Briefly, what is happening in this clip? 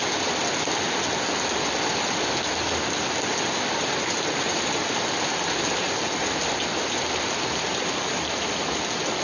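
Steady rain falling on leaves, concrete paths and puddles.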